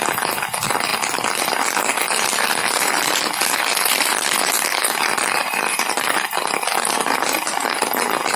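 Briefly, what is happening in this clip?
Steady rain falling, a dense hiss with many single drops clicking close by.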